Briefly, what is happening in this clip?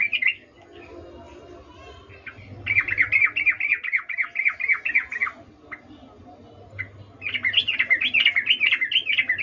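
Female yellow-vented bulbul (trucukan) giving its breeding-season call.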